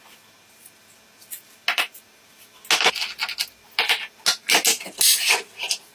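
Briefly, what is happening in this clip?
An irregular run of sharp clicks and clacks of small hard parts being handled.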